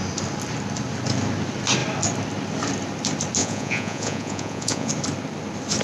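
Tarot cards handled in the hands, giving scattered light clicks and taps of card against card, the sharpest about two seconds in, over quiet room hiss.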